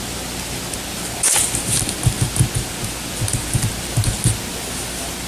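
Computer mouse clicks: one sharp click about a second in, then a scatter of soft irregular clicks and taps over the next three seconds.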